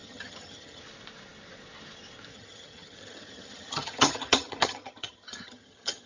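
Steel parts and tools on a drill's machine vice clinking and knocking as the vice is unclamped and the part taken out: a quick run of sharp metallic clinks about three and a half seconds in, and one more shortly before the end.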